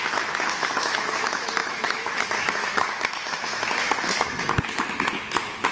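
A small group of people applauding, steady dense hand-clapping, with a single low thud about four and a half seconds in.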